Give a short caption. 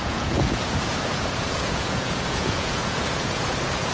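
Steady rushing of a swollen mountain stream in flood, its brown water churning fast along the bank.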